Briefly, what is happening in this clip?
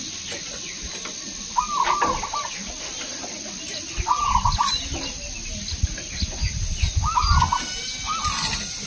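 Caged zebra doves (perkutut) singing.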